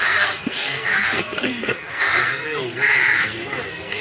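A bird calling four times, about a second apart, over a low, wavering voice.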